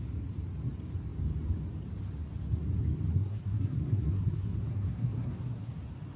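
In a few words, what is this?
thunderstorm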